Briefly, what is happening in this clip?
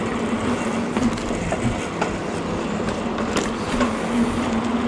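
Steady rolling noise from riding a bicycle on the trail: tyre noise and wind on the microphone, with a constant low hum and a few short clicks and rattles.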